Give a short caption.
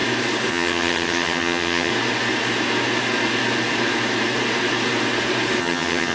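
Steady machine hum with an even hiss of moving air, like a fan-driven appliance running in a small room; it holds level throughout with no change.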